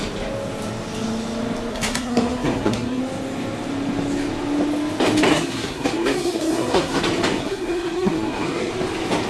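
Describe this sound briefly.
JR 221 series electric train picking up speed, its traction motor whine rising slowly and steadily in pitch, with wheels clicking over rail joints, heard from inside the front car.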